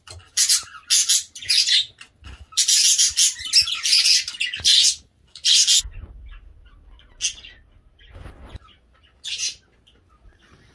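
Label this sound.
budgerigar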